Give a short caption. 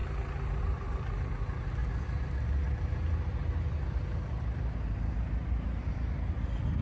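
A steady low rumble.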